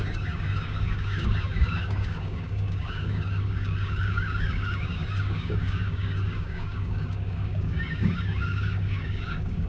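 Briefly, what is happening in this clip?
Suzuki outboard motor idling with a steady low hum.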